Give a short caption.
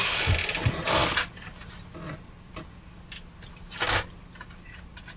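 Handling noise as albums are put away and the next one is fetched.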